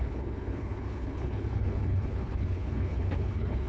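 The 1HD-T six-cylinder 4.2-litre turbo diesel of a 1991 Toyota Coaster, heard from inside the cab while cruising at highway speed. A deep, steady drone runs under even tyre and road noise.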